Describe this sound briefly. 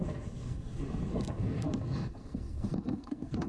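Alpine coaster sled running down its steel rail track: a steady low rumble from the wheels on the rails, broken by frequent sharp clicks and knocks, with wind buffeting the microphone.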